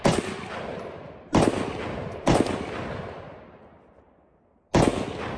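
Aero Precision AR-10 semi-automatic rifle in .308 firing five shots, each with a long echoing tail. Three come about a second apart, then after a second of near silence two more follow in quick succession near the end.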